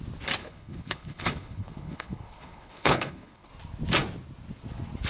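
Plastic shrink wrap being torn and pulled off a wooden shipping crate: a series of short, sharp rips and crackles, a few lighter ones in the first half and three louder ones from about halfway on.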